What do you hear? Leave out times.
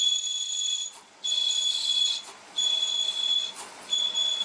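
CNC lathe cutting inside the bore of a spinning brass workpiece.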